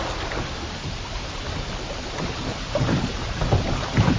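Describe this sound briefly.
Layered ambient soundscape of a steady wash of rain and water.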